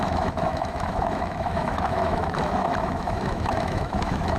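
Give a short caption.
Mountain bike rolling over a rough gravel and dirt track, heard through a camera mounted on the bike: steady tyre rumble with many small rattles and knocks from the bumps, and wind on the microphone.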